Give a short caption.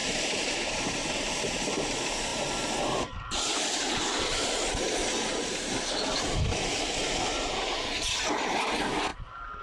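Electric pressure washer spraying water onto a window air conditioner's coil and casing: a loud, even hiss that stops and starts again several times as the trigger is released and pulled. In the short breaks a steady whine can be heard.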